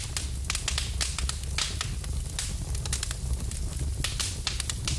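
Crackling fire: a dense run of sharp, irregular pops and crackles over a low steady rumble.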